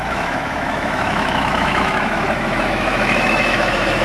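Diesel engine of a loaded Kenworth log truck running and slowly getting louder as the truck starts to roll, with a faint rising whine near the end.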